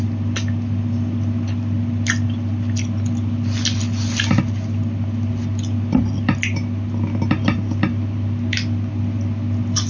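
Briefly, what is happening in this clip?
Eating crispy fried chicken: chewing, with scattered sharp crunches and crackles as the breaded coating is torn apart by hand and bitten. A steady low hum runs underneath.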